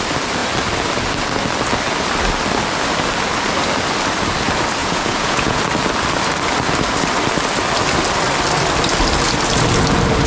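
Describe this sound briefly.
Heavy monsoon rain falling steadily, pattering densely on the umbrella overhead and on the wet ground.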